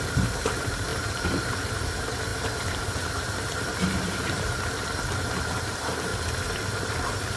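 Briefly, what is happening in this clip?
Sweet and sour sauce bubbling at a boil in a frying pan, heard as a steady hiss over a hum, with a few faint soft knocks as pieces of fried fish are set down in it.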